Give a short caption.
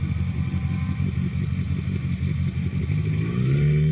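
Motorcycle engine idling with a steady low rumble.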